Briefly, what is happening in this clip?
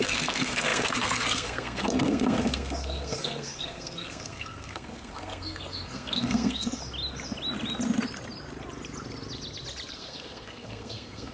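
Hands swishing and rubbing cut yam pieces in a plastic tub of water.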